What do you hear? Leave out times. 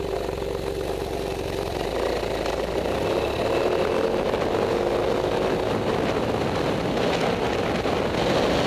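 BMW F800GS parallel-twin engine running and accelerating.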